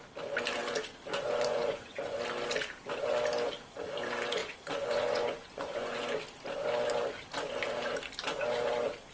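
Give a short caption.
Electrolux LWI13 washing machine agitating a load of towels in its wash cycle.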